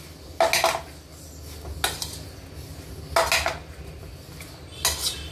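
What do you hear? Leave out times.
Metal spoon clinking against a ceramic bowl while tossing chopped guava pieces with spices.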